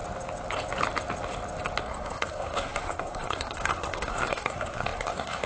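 Small parts and plastic packaging of a drone frame kit being handled, with a run of light clicks, taps and rustles, over a faint steady hum.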